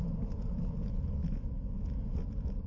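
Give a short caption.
Steady loud rumble of wind and tyres from a cyclocross bike being ridden, with scattered clicks and rattles.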